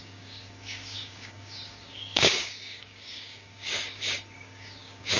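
Paper and plastic packaging rustling as the manual and warranty card are handled and moved aside, with four short, louder rustles: the loudest about two and a half seconds in, then a quick pair and one more near the end. A faint steady low hum sits underneath.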